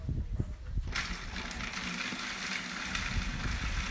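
Food processor switched on about a second in, its motor running steadily and loudly as the blade chops almonds, mushrooms and red onion into a coarse burger mix.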